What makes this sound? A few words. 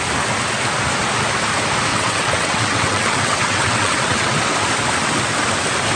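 stream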